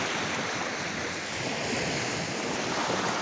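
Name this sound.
surf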